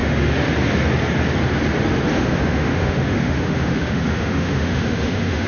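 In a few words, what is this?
engine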